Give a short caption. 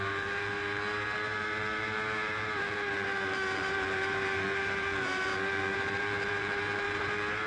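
Racing motorcycle engine heard onboard, held at high revs.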